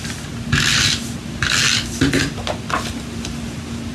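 Adhesive tape runner drawn across cardstock in three short rasping strokes, laying glue on the card's inside piece, followed by a few light knocks as the runner is put down and the paper handled.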